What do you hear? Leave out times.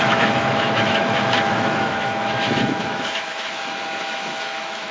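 Combine harvester working a corn field: a steady engine and machinery drone with a held whine.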